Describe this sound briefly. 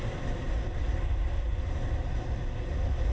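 Wind buffeting the microphone of a skier's camera as it moves downhill, a deep rumble that swells and fades, over the steady hiss and scrape of skis gliding on groomed packed snow.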